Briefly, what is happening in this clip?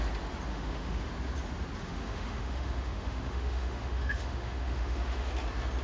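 Steady low engine drone of a cargo ship under way, heard on the open deck, with a few faint brief knocks.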